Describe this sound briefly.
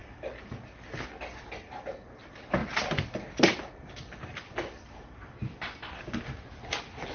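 Three-week-old puppies clambering over each other in a plastic kiddie pool: scattered soft scuffles and knocks on the plastic and towel.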